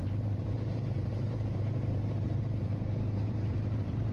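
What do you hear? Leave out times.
Passenger riverboat's engine running with a steady low hum as the boat gets under way, leaving port.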